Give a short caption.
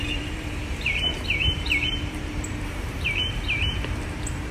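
Small birds chirping: short dipping calls that come in quick groups of two or three, over a steady low rumble.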